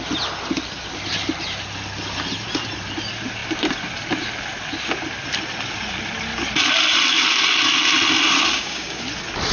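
Electric mixer-grinder (blender) switched on about six and a half seconds in, its motor running loud and steady for about two seconds, then cut off abruptly. Before it, only light clicks and rustles.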